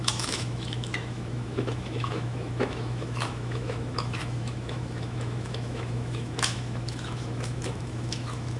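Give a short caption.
Close-miked biting and chewing of chicken samosa pastry: scattered crisp crunches and mouth sounds.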